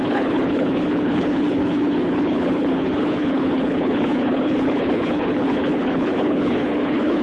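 A boat's engine running steadily, a constant low hum with a rushing noise over it, heard on board.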